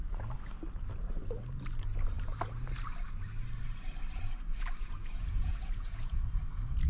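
Trout stream flowing and trickling, with wind rumbling on the microphone and scattered small splashes and knocks. A sudden louder burst comes near the end.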